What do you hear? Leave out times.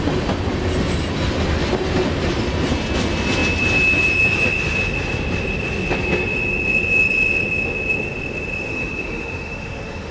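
Freight cars rolling past close by, their wheels clacking over the rail joints.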